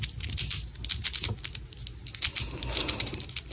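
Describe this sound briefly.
A very small GAN 3x3 speedcube being turned by hand.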